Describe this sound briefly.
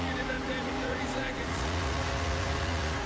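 Flat Top 200R paramotor engine and propeller running in flight, with wind rushing past.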